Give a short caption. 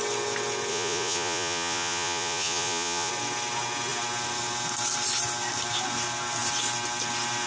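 Eating sounds: a few sharp clicks of chopsticks and a spoon against the bowl.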